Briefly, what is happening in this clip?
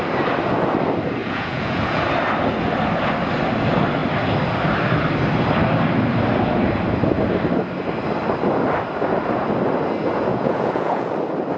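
Jet engines of Airbus A320-family airliners running at high power for takeoff and climb-out, a steady dense rushing noise.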